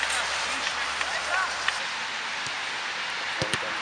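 Outdoor ambience at a football match: faint, distant players' voices, with two short thumps close together near the end.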